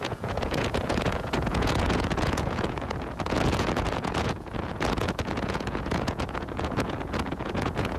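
A bass boat running fast across choppy lake water, heard mostly as loud, gusty wind noise on the microphone over the rush of the hull and motor.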